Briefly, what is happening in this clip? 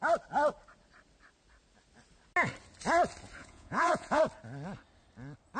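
Squirrel dog barking treed at the foot of a tree, the bark hunters call "talking".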